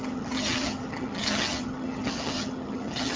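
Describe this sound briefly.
A whisk stirring thick honey-spice cake batter in a plastic bowl, folding in sifted flour.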